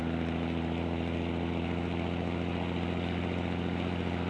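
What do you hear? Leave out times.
Caterpillar 3406E diesel pulling a truck loaded to 103,000 lb gross, heard through 6-inch stacks and an Aero Turbine 5050xl muffler.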